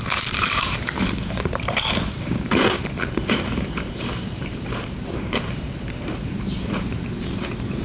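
Crunchy bites into baked cream cheese garlic bread with a crisp crust: a quick cluster of crunches about half a second in, two more strong crunches over the next two seconds, then a few fainter ones before it settles.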